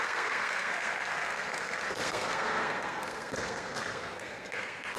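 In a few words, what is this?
kendo bout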